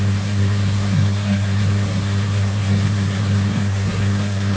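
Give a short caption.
Electric wet saw's motor running with a steady, loud hum and its blade spinning free.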